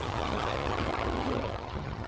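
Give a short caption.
Surf washing on the shore with wind buffeting the microphone in low rumbles.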